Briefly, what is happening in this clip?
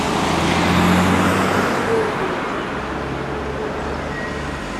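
Historic tramcar running on metre-gauge track.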